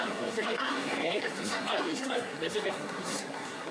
Oxford, Oxfordshire, Reino Unido - Cornmarket Street
Oxford, Oxfordshire, UK, 14 August 2014, ~14:00